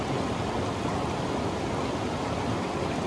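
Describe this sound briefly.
Shallow mountain creek running over a rocky bed.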